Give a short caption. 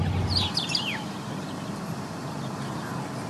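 White-rumped tanagers calling: scattered short, high notes.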